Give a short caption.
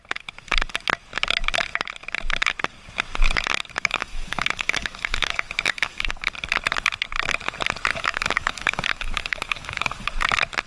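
Underwater crackling: a dense, irregular patter of small clicks and crackles heard through an action camera's waterproof housing just below the surface. It starts suddenly at the cut to the underwater footage.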